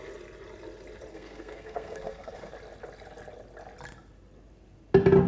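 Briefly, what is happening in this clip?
Water poured from a glass jug into a plastic blender jar over soaked almonds and dates, a steady splashing fill whose pitch rises slightly as the jar fills.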